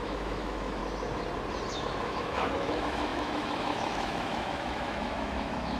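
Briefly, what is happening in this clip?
A Porsche Cayenne SUV's engine running with steady road and vehicle noise while being driven.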